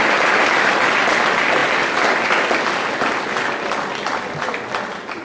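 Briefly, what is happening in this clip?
Audience applauding.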